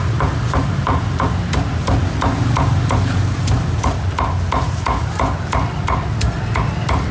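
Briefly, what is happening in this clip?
Cleaver chopping roast pork on a thick round wooden chopping block.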